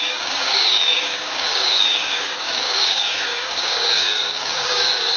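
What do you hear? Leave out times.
Angle grinder with a flap disc grinding a steel knife blade.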